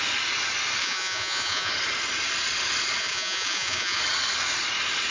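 Small oxy-fuel jeweller's torch flame hissing steadily as it heats the edge of a silver cuff.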